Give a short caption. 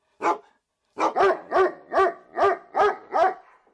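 A large dog barking angrily: single loud barks.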